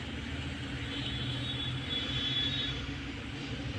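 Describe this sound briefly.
Steady low background rumble and hum of vehicle noise.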